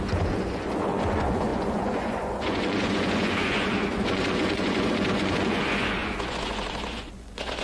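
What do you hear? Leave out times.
Sustained rapid machine-gun and rifle fire of a battle.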